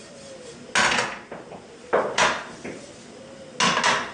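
Copper flambé pans being moved and set down on the metal grates of portable butane gas burners: a handful of metallic clanks and scrapes, one about a second in, then two close pairs near the middle and near the end.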